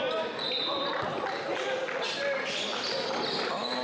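Basketball bouncing on a gym floor amid voices and short high squeaks, in a large echoing hall.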